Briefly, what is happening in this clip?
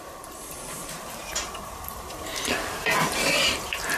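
Wooden spatula scraping and scooping vegetables in a cast-iron skillet and dropping them onto a plate, in a few short bursts with quieter pauses between.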